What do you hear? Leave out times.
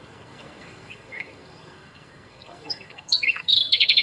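Songbirds calling.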